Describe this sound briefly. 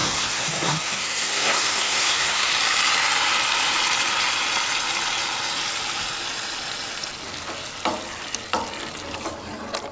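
A handheld can opener cranking round the lid of a tin can.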